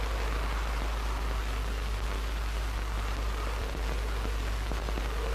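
Steady hiss with a constant low hum and a few scattered sharp clicks.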